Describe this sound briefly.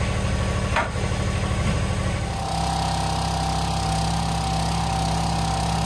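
Split firewood pieces knocking as they are tossed onto a pile, over an engine running outside.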